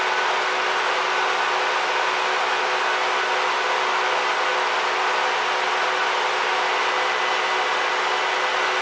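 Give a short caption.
Steady hum and hiss of running video projectors' cooling fans, with a few faint steady whining tones and no change throughout.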